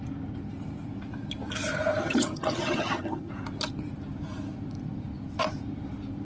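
Water splashing in a shallow tub as a hand reaches in to scoop out a small fish: a short stretch of splashing about two seconds in with a sharp splat at its height, then single splats and drips, the loudest another sharp splat near the end.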